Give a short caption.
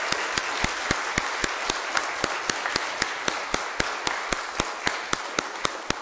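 Audience applauding.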